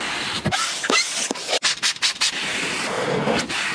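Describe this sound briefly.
Cloth and wipe scrubbing over car interior trim (door panels and a padded armrest) in quick back-and-forth strokes.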